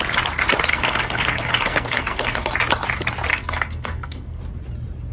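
Audience applauding, dying away about four seconds in.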